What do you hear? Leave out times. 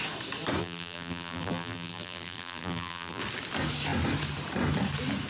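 Air hissing steadily into a vacuum-compressed spring mattress as its plastic wrapping is cut open with scissors. Plastic crinkles and scissor snips click through the hiss.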